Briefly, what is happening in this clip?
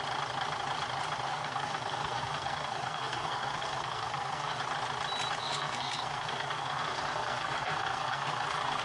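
Kominato Railway diesel railcar creeping slowly through the station.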